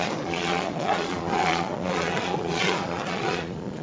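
A spoon stirring, scraping in a steady rhythm about twice a second, stopping shortly before the end.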